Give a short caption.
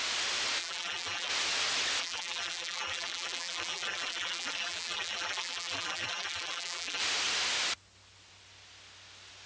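High-frequency test noise from a Dolby Stereo theatre listening test film.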